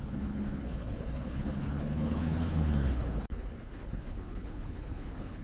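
A motor vehicle's engine hum over steady road rumble, swelling to its loudest about three seconds in, then broken by a sudden momentary cut, after which the steady traffic rumble continues.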